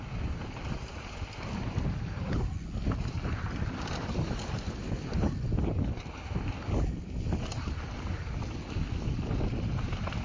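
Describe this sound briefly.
Wind rushing over the microphone of a mountain bike speeding down a dirt trail, with tyres rolling over dirt and gravel and the bike rattling and knocking over rough ground.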